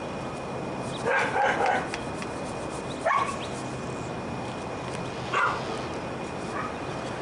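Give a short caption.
A dog barking.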